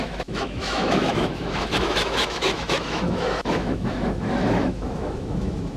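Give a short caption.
Pressure-washer jets of water hitting a car's windscreen, windows and body, heard from inside the cabin.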